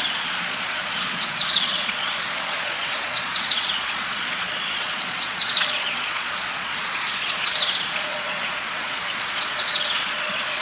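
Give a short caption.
Outdoor animal chirping.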